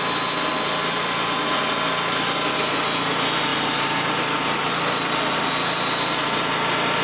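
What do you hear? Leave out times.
Homemade bandsaw sawmill running: its 22-horsepower V-twin engine drives the band blade through a hemlock cant.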